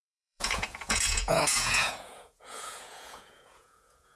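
A heavy perforated metal car part being grabbed and handled: a cluster of knocks and clatter with low thumps from about half a second in, then a fainter scrape or rustle about three seconds in.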